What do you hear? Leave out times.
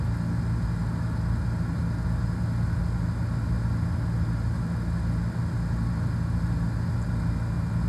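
A steady low mechanical hum that does not change.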